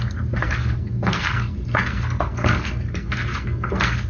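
Raw chicken wings being mixed by hand in a bowl of oily marinade: a run of irregular wet squelches and slaps, roughly one every half second to second.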